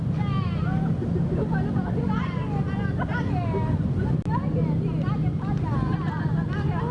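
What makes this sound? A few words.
voices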